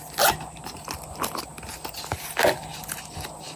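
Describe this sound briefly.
A hard plastic butterfly-shaped case being handled: a few sharp plastic clicks and knocks with light rustling in between.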